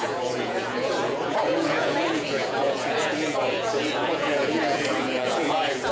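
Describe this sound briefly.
Several people talking at once: indistinct, overlapping chatter with no single clear voice.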